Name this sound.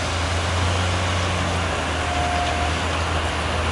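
engine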